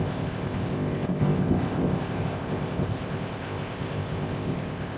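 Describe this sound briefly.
A long freight train of enclosed autorack cars rolling steadily past on the near track: a loud, even noise of steel wheels on rail, with a few faint clicks here and there.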